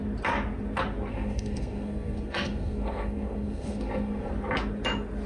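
A few sharp clicks and clattering knocks of hard objects, the loudest about half a second in, over a steady low electrical hum.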